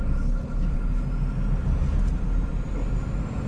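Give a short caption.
Truck's diesel engine running under light load as the rig drives slowly, heard from inside the cab as a steady low rumble.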